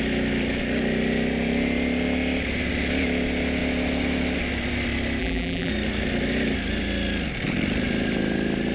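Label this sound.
motorcycle engine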